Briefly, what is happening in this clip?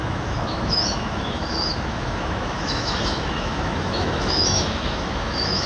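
Small birds chirping.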